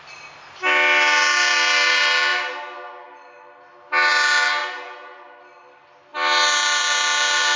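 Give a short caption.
Diesel locomotive air horn sounding a chord in three blasts, long, short, long, as the train approaches a road grade crossing: the tail of the standard crossing warning.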